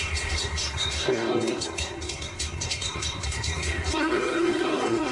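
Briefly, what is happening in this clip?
A diesel locomotive's air horn sounding four blasts for a grade crossing, two short and two long, over the steady ringing of the crossing's warning bell.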